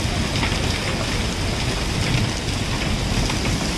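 Rain falling steadily on wet hexagonal concrete paving stones, drops splashing into shallow puddles.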